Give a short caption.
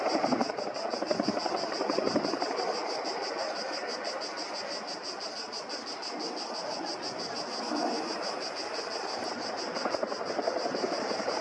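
Mil Mi-8 helicopter's twin turboshaft engines and rotor running, a steady rush of rotor noise under a high turbine whine.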